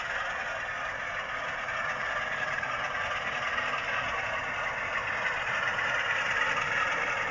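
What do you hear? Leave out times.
DCC sound chip in a Bachmann model Class 47 locomotive playing the Class 47's Sulzer twelve-cylinder diesel engine sound through the model's small speaker as it runs.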